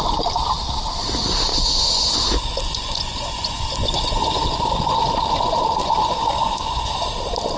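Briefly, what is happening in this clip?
A scuba diver breathing through a regulator underwater.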